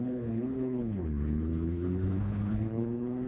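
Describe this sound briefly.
Sport motorcycle engine heard from the rider's seat, its pitch repeatedly dropping and climbing as the throttle is closed and opened.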